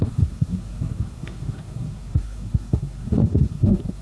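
Irregular soft thumps and knocks, a cluster just after the start and another near the end, over the steady mains hum of an old tape recording.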